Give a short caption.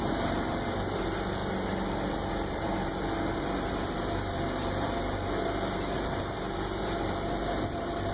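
Limestone 24 cabin cruiser's engine running steadily under way, heard from inside the cabin, its drone wavering slightly in pitch. Water and spray rush against the hull and windshield as the boat runs through choppy water, with a few faint splashes on top.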